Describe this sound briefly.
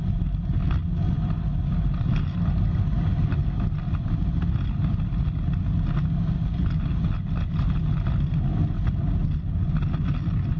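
Onboard sound of an engineless soapbox gravity racer running downhill on asphalt at speed: a steady, loud low rumble of wheels on the road and wind noise, with a faint steady whine above it.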